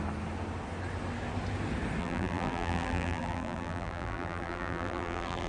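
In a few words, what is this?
tram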